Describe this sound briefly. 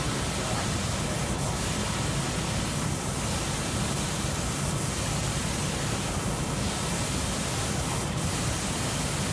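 Steady rushing air noise of a spray booth, with two automatic spray guns hissing as they spray.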